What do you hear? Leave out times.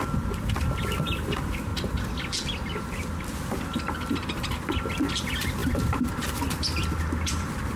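Goats and goat kids moving about on logs and straw: scattered knocks and scuffs of hooves on wood, with rustling straw.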